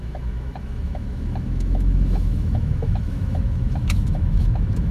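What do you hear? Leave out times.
A car heard from inside the cabin.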